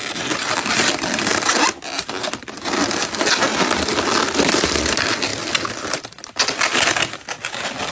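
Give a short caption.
Inflated latex modelling balloons (a geo and 260s) rubbing, squeaking and crinkling against each other as they are twisted and tied by hand. A few sharp snaps come through.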